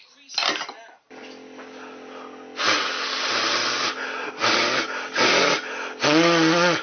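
A man's loud, drawn-out anguished cries and gasps as a cup of milk spills across the counter, over a steady droning tone; the last cry wavers in pitch.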